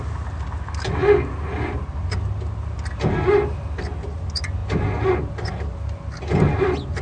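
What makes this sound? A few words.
windshield wiper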